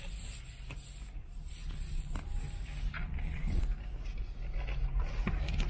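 Inside the cabin of a Land Rover Discovery crawling through dense brush: a low, steady engine rumble, with branches and thorns scraping and screeching along the paintwork and windscreen, plus scattered sharp scratches and cracks.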